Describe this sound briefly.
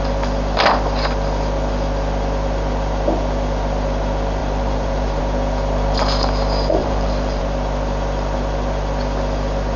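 Handling noise from over-ear headphones and their packaging moved about right against a webcam microphone.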